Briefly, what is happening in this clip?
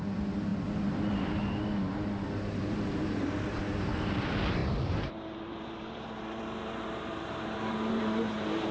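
Stand-up jet ski engine running hard at speed across a pond.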